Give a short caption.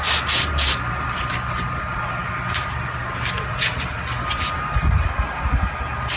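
Aerosol spray-paint can hissing in short bursts as a light coat of paint goes on.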